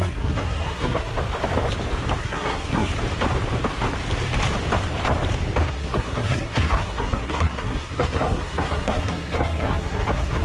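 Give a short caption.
Wind buffeting an action camera's microphone in a deep, steady rumble, over the rushing hiss of water under a windsurf board planing at speed, with many short splashes and slaps from spray and chop.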